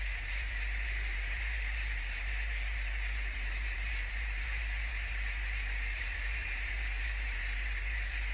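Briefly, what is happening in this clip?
Boat engine running steadily, heard from on board: a constant low drone under a hissing rush.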